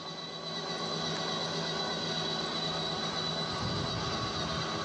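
Battery-powered Polaris ride-on toy quad driving along: a steady high electric motor and gearbox whine over the rumble of its hard plastic wheels rolling on asphalt.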